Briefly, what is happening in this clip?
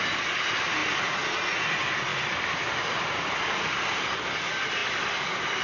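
Container and trailer flat wagons of a long freight train rolling steadily past at speed: a continuous rumble and rattle of wheels on rail, with a faint high wheel squeal now and then.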